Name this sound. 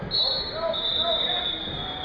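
crowd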